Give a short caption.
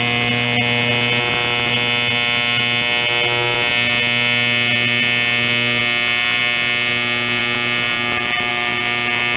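TIG welder's arc running steadily as a bead is laid along a frame joint, an even electric buzz over a hum.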